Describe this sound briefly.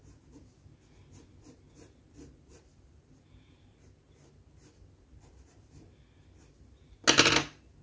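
Crayola coloured pencils scratching softly on sketchbook paper in short, uneven shading strokes.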